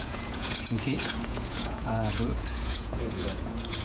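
A hand cultivator scraping and tearing at the roots and soil of a tree's root ball, in irregular scratchy strokes, with snatches of a man's voice in between.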